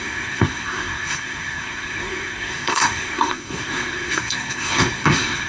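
Scattered small clicks and taps of die-cut model-kit puzzle pieces being handled and pressed together by hand, with the sharpest clicks about three seconds in and again a little after five seconds.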